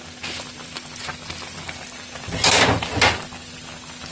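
Thick chicken curry gravy simmering in a metal karahi, a soft bubbling over a faint steady hum. About two and a half seconds in come two brief loud noises, half a second apart.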